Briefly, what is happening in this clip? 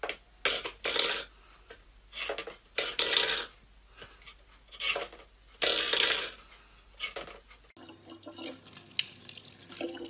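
Steel bowl scraped and clattered over a wooden floor by a cat's paw, in repeated short bursts.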